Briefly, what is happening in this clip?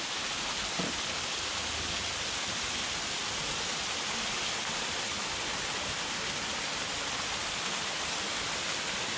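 Steady rushing of water from a small garden cascade spilling over rock steps into a pool.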